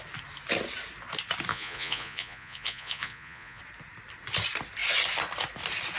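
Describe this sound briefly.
Clear plastic zipper cash envelopes in a ring binder crinkling and paper bills rustling as they are handled, with scattered small clicks.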